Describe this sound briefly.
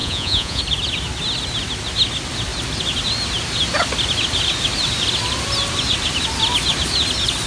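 A brood of young chicks peeping continuously: many rapid, high-pitched peeps overlapping.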